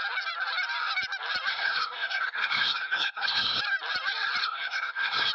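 A flock of domestic geese honking, many calls overlapping in a continuous loud chorus that cuts off abruptly near the end.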